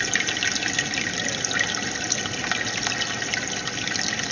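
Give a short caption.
Aquarium water bubbling and trickling from the air stone and filter: a steady stream of small bubble pops and splashes, with a faint steady hum.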